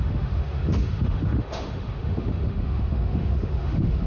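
A single-decker Stagecoach service bus's diesel engine rumbling as the bus pulls away from the stop. There is one short, sharp sound about a second in.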